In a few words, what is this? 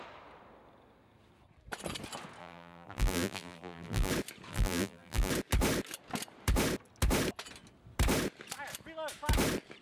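shotgun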